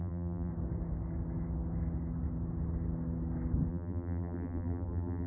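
A steady low mechanical drone, held at one pitch with several even tones over a low rumble. A light tick comes about three and a half seconds in.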